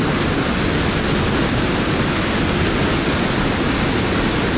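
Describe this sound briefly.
Water pouring over a partly frozen waterfall through gaps in its ice, a steady rushing noise.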